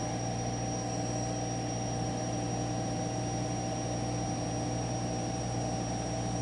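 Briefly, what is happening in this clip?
CNC router running steadily: a constant high-pitched spindle whine over an even machine hum, unchanging throughout.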